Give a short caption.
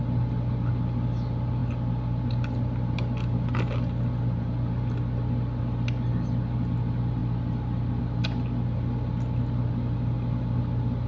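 Steady low mechanical hum, with scattered small clicks and taps of a metal spoon against a clear plastic container and faint eating sounds.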